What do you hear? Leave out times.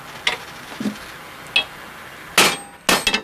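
Steel screwdrivers scraping and clicking in the slotted handle bolts of an old Martindale No. 204 machete as they are worked loose, with tools knocking on the wooden workbench. Short irregular clicks and scrapes.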